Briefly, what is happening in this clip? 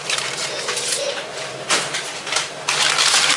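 Baking paper rustling and crinkling as it is handled and peeled off a rolled sponge cake, with a string of sharp crackles.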